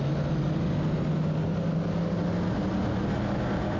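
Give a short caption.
Dirt modified race car's GM 602 crate V8 engine running at a slow, even pace, its note rising and falling a little with the throttle.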